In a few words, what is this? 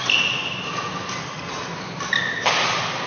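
badminton rally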